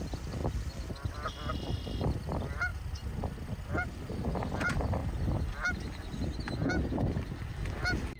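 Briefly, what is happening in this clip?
Canada goose calling in a series of short honks over a low rumble.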